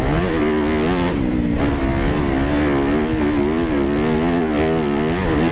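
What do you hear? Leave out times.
Yamaha YZ250F's 250 cc four-stroke single-cylinder engine heard from the bike, revving up and down under hard riding.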